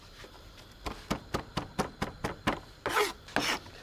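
Chef's knife chopping fresh rosemary on a plastic cutting board in quick, even strokes, about four a second. A short scraping sound follows near the end.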